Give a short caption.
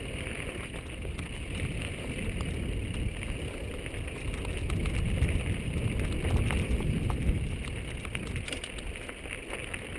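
Mountain bike riding over a dirt singletrack: tyres crunching on the dirt and the bike rattling over rough ground, with wind rumbling on the microphone. The sound is a steady, noisy rumble that swells in places.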